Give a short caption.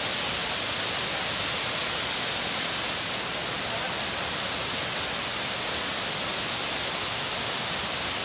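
Steady roar of a tall waterfall: a dense, even rush of falling water, heaviest in the hiss range, unchanging throughout.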